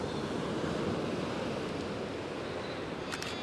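Atlantic surf breaking on a rocky shore: a steady rush of waves with some wind. Near the end comes one short, high bleat from the Cape fur seal colony.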